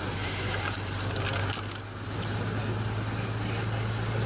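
Steady engine drone and road noise heard from inside a moving vehicle's cab, with a few light rattling clicks in the middle and a brief dip in the engine sound about two seconds in.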